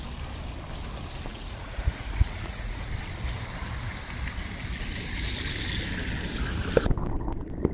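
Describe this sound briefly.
Water-wall fountain: water sheeting and splashing down a stone-tiled wall into its basin, a steady rushing hiss.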